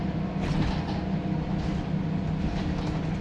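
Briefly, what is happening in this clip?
Scania L94UB Wright Solar single-deck bus's 9-litre diesel engine, heard inside the cabin at the back, pulling hard under acceleration.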